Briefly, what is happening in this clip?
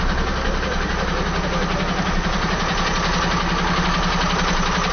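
Diesel engine of a fire engine idling close by, a steady low rumble.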